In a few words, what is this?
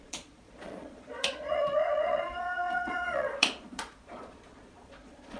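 rooster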